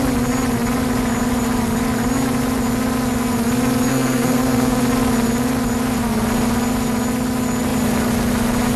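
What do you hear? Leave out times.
DJI Mavic quadcopter's motors and propellers humming steadily in flight, one strong tone with higher tones above it that waver slightly in pitch.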